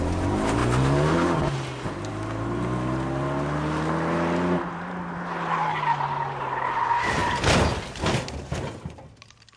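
A car engine revs up hard as the car accelerates past, drops back about one and a half seconds in and runs on. Then comes a high squeal, and about seven and a half seconds in two sharp knocks, before the sound dies away.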